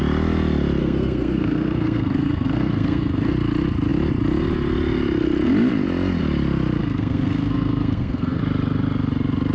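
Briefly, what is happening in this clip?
Dirt bike engine running hard, its note holding fairly steady with small dips for most of the time.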